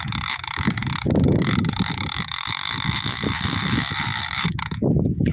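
A large conventional (gold, lever-drag style) fishing reel running with a steady high mechanical whir of gears and pawl, stopping abruptly about five seconds in.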